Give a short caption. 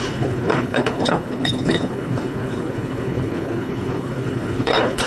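Aluminium soft-plastic injection mold being opened by hand: a scatter of light metallic clicks and clinks as the mold and its brass fittings are handled.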